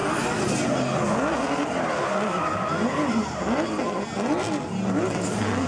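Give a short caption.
Two drift cars, a Toyota GT86 and a BMW E46 3 Series, sliding in tandem: their engines rev hard and bounce up and down over and over, over the squeal and hiss of tyres skidding sideways.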